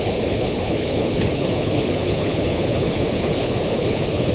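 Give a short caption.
Steady rush of river water pouring over a dam spillway.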